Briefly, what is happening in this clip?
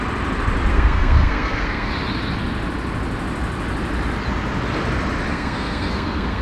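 Airliner jet engines running at an airport: a steady rumble and hiss.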